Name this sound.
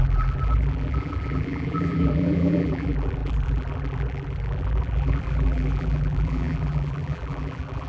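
reversing alarm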